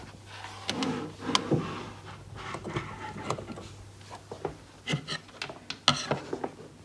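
Handling noise from a small plastic charging dock and its USB cable being plugged in and set down: several sharp plastic clicks and knocks among irregular rubbing and rustling.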